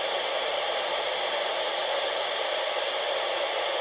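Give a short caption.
Handheld ham radio transceiver tuned to 29.6 MHz FM, its speaker giving a steady hiss of static with no voice coming through.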